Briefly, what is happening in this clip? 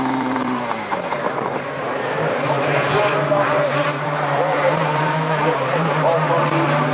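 Two-stroke 250cc motocross bikes revving and running through mud, their engine notes rising and falling.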